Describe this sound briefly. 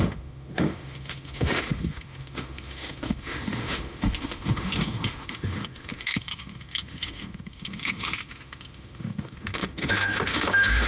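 Keys jangling among the clicks and knocks of someone climbing into an SUV.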